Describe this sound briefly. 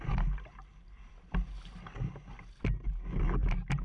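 A small boat being paddled through shallow water: a series of paddle strokes, splashing and knocking against the hull, over a low steady rumble.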